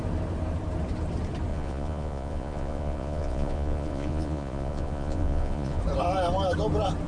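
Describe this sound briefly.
Volvo truck cab interior while driving: a steady engine drone and road noise.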